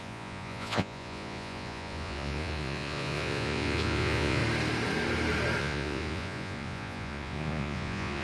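A motor vehicle's engine, getting louder and then fading through the middle, over steady traffic noise; a sharp click about a second in.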